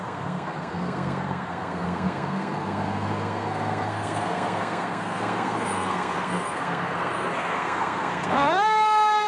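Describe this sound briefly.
1992 Pierce Lance fire engine's diesel engine idling steadily, its note changing as the truck moves off.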